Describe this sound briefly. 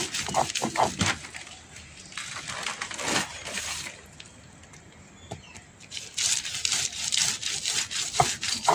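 Stone roller grinding split red lentils on a flat stone slab.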